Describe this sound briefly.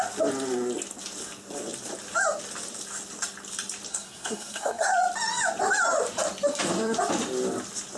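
Twenty-day-old German Shepherd puppies whimpering and squeaking in short wavering cries while they feed from a shared bowl, in several bouts.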